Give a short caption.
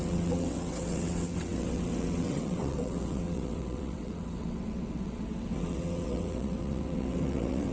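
Diesel engine and hydraulics of a SANY SY215C crawler excavator running steadily under load while it digs. The level stays steady, with scattered light crackles.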